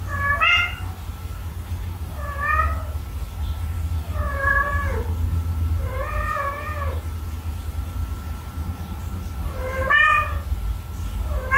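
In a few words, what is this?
cat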